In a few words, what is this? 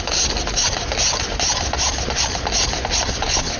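screw thread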